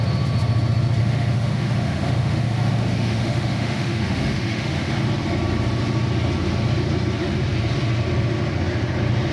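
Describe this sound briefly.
Norfolk Southern diesel locomotives running steadily as a freight train rolls along the track.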